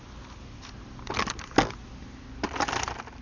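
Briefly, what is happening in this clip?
Rustling, crinkling handling noise in two short spells.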